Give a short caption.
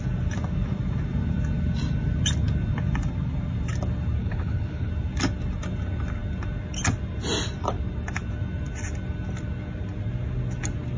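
Scattered light clicks and taps of tools and a circuit board being handled on a workbench, over a steady low background hum.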